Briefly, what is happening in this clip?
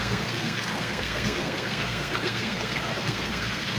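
Water spilling from a stone wall fountain into a shallow pebble-lined pool: a steady, even splashing.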